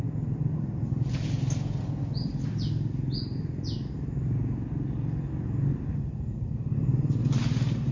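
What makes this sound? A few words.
engine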